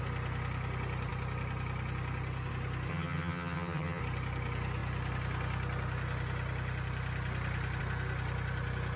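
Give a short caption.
Massey Ferguson 251XE tractor's diesel engine running steadily, heard from the operator's seat.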